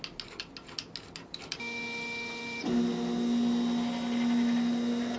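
Worm-drive pipe clamp being tightened with a screwdriver, its screw clicking rapidly, about five clicks a second. About one and a half seconds in it gives way to the Solidoodle 3 3D printer's stepper motors running the carriage, a steady whine that grows louder a second later and stops just before the end.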